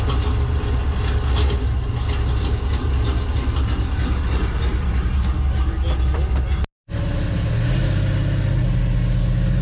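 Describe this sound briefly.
Small-block V8 engine of a 1991 Chevy S-10 pickup running steadily, heard from inside the cab in several short clips with hard cuts between them. The last clip is the loudest, a highway cruise.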